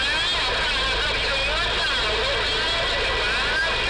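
Big Rig Series CB radio receiving distant stations: loud, steady static with several garbled, distorted voices and wavering whistles from overlapping signals, too broken up to make out any words.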